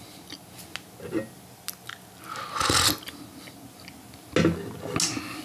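Mouth sounds of someone tasting tea: small tongue and lip smacks, a short slurp about two and a half seconds in, and two sharper clicks near the end.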